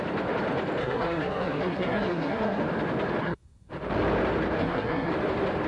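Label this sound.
steam roller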